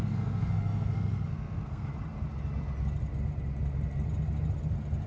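Twin-turbo race car engine heard from inside its cabin, a steady low drone while driving. Its note drops about a second in as the revs fall from around 1,800 rpm toward about 1,000.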